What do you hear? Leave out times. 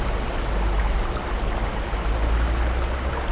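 Shallow, rocky stream running steadily: an even rush of water with no distinct events.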